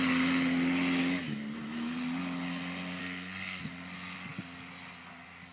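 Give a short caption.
Polaris Sportsman 700 ATV engine held at high revs as the quad pulls away.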